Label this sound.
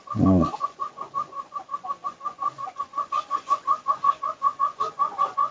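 baby monkey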